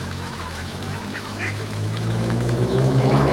Domingo tarde en un parque muy chulo de Griñón donde hay un pequeño río donde viven patos. Los sonidos de aves que se escuchan son Ánade Real (Anas platyrhynchos). Hay de todas la edades, adultos, medianos y también patitos pequeños con sus mamás. Suele pasar mucha gente por la zona a darles de comer y suelen ponerse nerviosos cuando eso ocurre, deseando coger un trocito de comida. Cerca de nosotros había unos patitos adolescentes pidiéndonos comida. También se puede escuchar el sonido de los pequeños escalones en el río que hacen pequeñas cascadas, y una fuente grande con una tinaja de donde sale agua en cascada. La gente pasar... los niños emocionados con los patitos...
Comunidad de Madrid, España, 28 June 2020